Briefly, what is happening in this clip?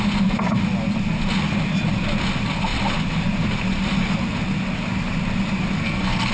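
Steady rush of wind and water aboard a sailing yacht under way in a fresh breeze.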